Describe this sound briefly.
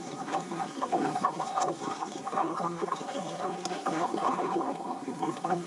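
Water sloshing and slapping against a small fishing boat's hull, over a steady low hum.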